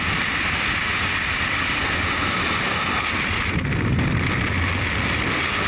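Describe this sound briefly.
Freefall wind rushing over the camera's microphone, a steady, loud rumbling buffet that goes on without a break.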